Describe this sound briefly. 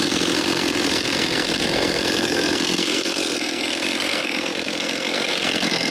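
Chainsaw running slow.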